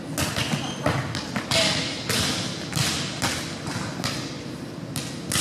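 Volleyballs being hit and bouncing on a hardwood gym floor: about ten sharp, unevenly spaced slaps and thuds, each echoing in the large hall.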